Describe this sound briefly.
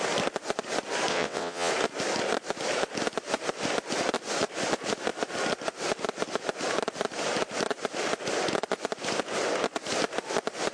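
Fireworks batteries firing a continuous barrage.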